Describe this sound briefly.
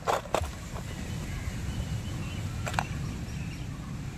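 Orange plastic lure box being handled.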